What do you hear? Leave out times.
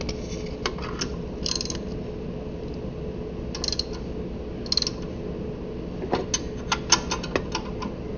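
Hand ratchet on a long extension clicking in short runs as it turns down a 15 mm exhaust manifold-to-pipe flange bolt.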